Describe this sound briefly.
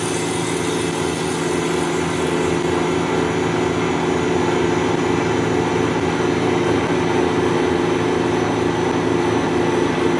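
CNC wood lathe's motor-driven circular saw blade cutting a spinning wooden baseball bat blank, a loud steady machine whine with the rush of wood being cut.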